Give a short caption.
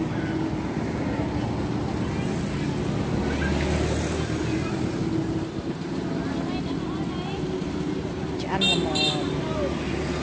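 Steady engine hum with traffic noise and background voices.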